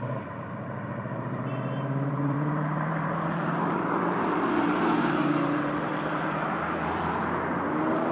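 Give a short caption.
Sports car engines passing in a convoy, one after another, each revving and accelerating so the engine pitch rises again and again.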